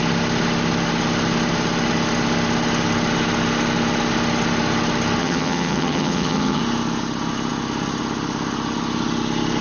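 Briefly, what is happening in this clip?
Compressed air hissing steadily out of a 50-litre air compressor tank as its pressure falls.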